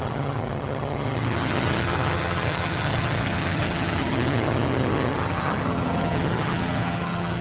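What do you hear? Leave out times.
Paramotor engine and propeller running, its pitch falling and rising as the throttle is eased off and opened again several times.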